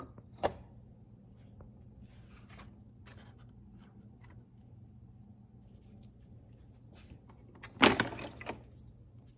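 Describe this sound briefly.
Instant Dual Pod Plus capsule coffee maker being loaded and started: a glass clinks onto the drip tray.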